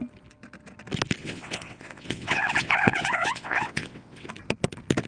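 Clicks, knocks and rattles of hard plastic and metal parts as the opened Sharp VCR is handled, with a brief wavering pitched sound about two seconds in.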